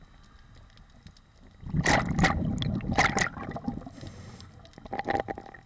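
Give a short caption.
A scuba diver breathing through a regulator underwater.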